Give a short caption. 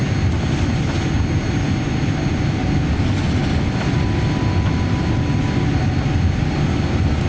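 Steady cabin noise inside a Boeing 787-10 taxiing on the ground.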